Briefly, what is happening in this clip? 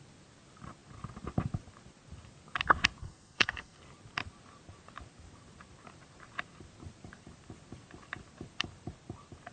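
Close handling noise as fishing line is wound by hand onto a small plastic bottle spool.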